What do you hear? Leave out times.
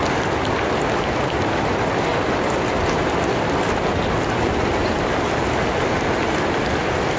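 Steady hiss of storm rain and wind as a squall line passes.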